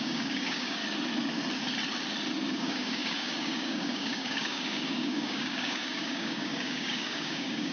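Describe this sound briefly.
Holden V8 engine in a ride-on lawn mower idling loudly.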